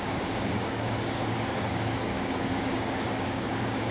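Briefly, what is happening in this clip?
Cockpit noise of a de Havilland Canada DHC-6 Twin Otter's two PT6A turboprop engines and propellers on approach: a loud, steady drone with rushing air.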